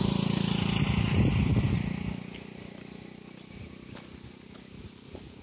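An engine running steadily, with a rougher patch about a second in. It fades away or stops about two seconds in, leaving a faint outdoor background.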